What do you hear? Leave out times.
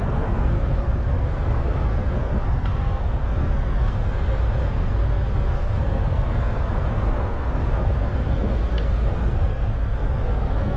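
Busy city road traffic heard from a moving bicycle: a steady mix of engines and tyres with a constant low rumble.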